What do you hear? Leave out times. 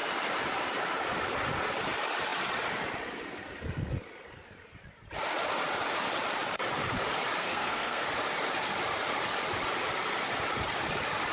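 Electric chainsaw running and cutting into a thick block of wood, a dense steady saw noise.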